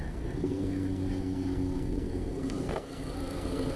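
Kawasaki Z900's inline-four engine with an aftermarket Jeskap exhaust, running at a steady cruise under way, over a constant low rumble of road and wind noise. The level drops briefly about three seconds in.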